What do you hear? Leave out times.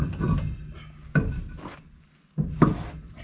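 Steel dual-wheel rim of a truck scraping and clanking on the wheel studs as the heavy outside tyre is worked off the hub and turned.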